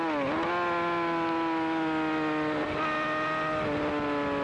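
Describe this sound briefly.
Yamaha R6 sportbike's inline-four engine running at high revs through an Akrapovic full-system exhaust.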